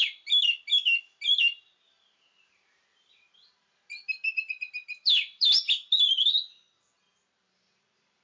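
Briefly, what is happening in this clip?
Orange-headed thrush singing.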